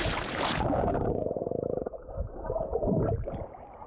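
Splashing sea water that turns suddenly muffled about a second in, then dull underwater gurgling and rumbling as the microphone goes under the sea water.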